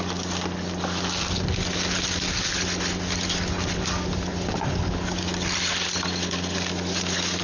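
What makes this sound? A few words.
rooster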